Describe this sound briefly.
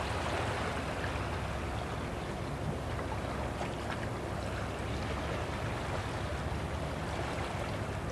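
Sea-port ambience: a steady low rumble of boat engines out on the harbour, with moving water beneath it.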